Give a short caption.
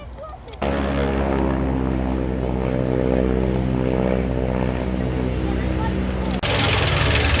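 North American B-25 Mitchell's twin Wright R-2600 radial engines.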